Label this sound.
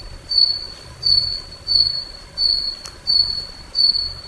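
cricket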